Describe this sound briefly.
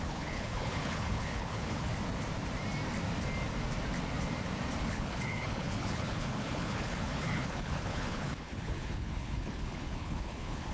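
Ocean surf breaking and washing in, with wind buffeting the microphone as a steady noise heaviest at the low end.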